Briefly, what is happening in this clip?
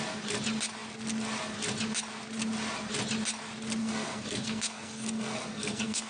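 Automatic doypack pouch packing machine running.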